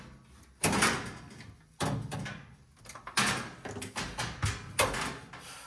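Top-loading washer lid being worked loose for removal: a run of sudden knocks and rattles, about one a second, each dying away quickly.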